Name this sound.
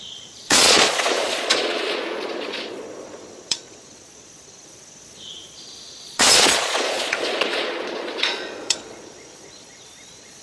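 rifle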